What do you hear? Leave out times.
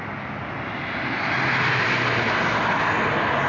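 Highway traffic passing one vehicle after another: tyre and engine noise swells and fades several times, with the low engine note of heavy diesel trucks or buses under some passes.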